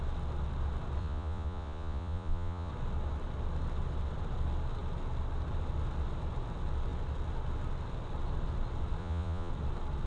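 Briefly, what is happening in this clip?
Steady low rumble of a vehicle driving on a wet highway, with engine and road noise and the hiss of tyres on wet pavement.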